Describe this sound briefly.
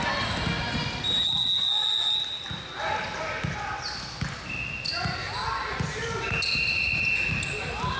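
Indoor basketball game on a hardwood court: a ball bouncing, sneakers squeaking in a few short high-pitched chirps, and players and spectators calling out, all echoing in a large gym hall.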